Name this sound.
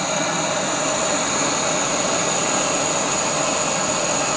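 blowtorch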